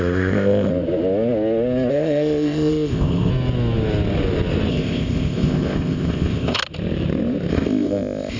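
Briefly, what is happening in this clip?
Dirt bike engine heard from a helmet camera under hard riding, revving up and down with each throttle and gear change.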